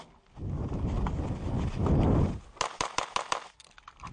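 Springfield XDm 9mm pistol firing: a single shot at the start, then, after about two seconds of low rumbling noise, a fast string of five shots.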